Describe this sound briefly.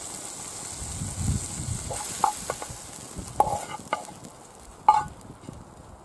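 Chicken and red peppers sizzling steadily in a hot frying pan.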